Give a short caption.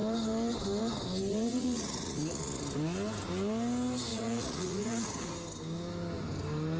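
Arctic Cat Alpha One snowmobile's two-stroke engine revving under load through deep powder, its pitch rising and falling again and again as the throttle is worked.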